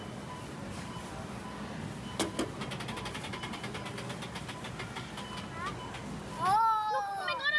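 Arcade prize-wheel game spinning down with rapid, even ticking, after a sharp click about two and a half seconds in. A loud excited voice breaks in near the end as the wheel stops.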